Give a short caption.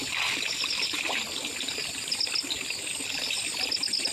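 Stream water trickling and sloshing faintly around a person wading and groping in the shallow water.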